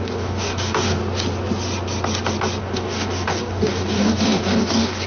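Cloth dampened with naphtha rubbed back and forth along a guitar fretboard, wiping off gray fret dust: an irregular rubbing with scattered light ticks, stopping near the end.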